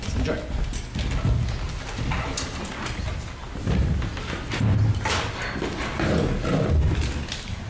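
Footsteps on a stage floor: a few uneven thumping steps as a person walks and steps up onto a conductor's podium, the loudest about five seconds in, with faint shuffling in between.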